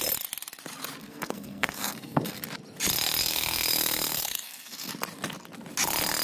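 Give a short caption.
Corded electric jackhammer breaking up old concrete.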